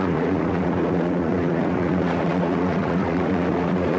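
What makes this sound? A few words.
aircraft engine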